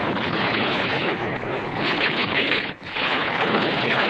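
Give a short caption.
Dense, continuous battle gunfire: rapid rifle and machine-gun shots crackling over one another.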